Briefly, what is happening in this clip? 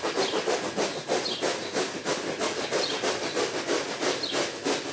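Stiff-bristled push brush scrubbing a wet, soap-foamed rug in quick back-and-forth strokes.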